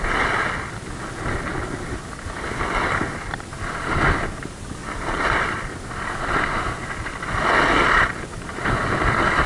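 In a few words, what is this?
skis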